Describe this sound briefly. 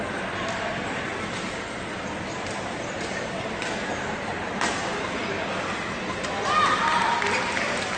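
Badminton rackets striking a shuttlecock: sharp cracks scattered through the rallies.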